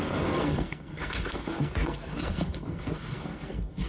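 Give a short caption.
Large cardboard shipping box being opened by hand.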